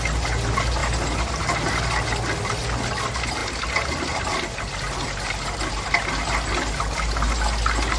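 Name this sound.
water wheel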